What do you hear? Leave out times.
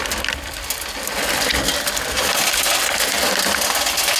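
Scale model gold trommel at work: soil clods and small stones crunching and rattling as they tumble through its rotating screen drum, with many small clicks over an uneven low rumble.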